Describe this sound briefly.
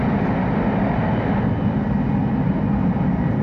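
Steady running noise inside the cabin of an E2 series Shinkansen travelling through a tunnel: an even, unbroken rumble of wheels on rail and air rushing past the car.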